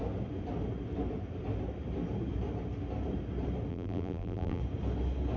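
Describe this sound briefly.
PATH subway train running at speed through a tunnel, heard from inside the car: a steady rumble of wheels on rail.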